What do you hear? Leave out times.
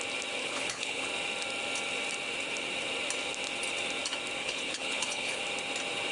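Charcoal forge under forced air: a steady blower whine and rush of air, with the burning charcoal crackling and popping throughout.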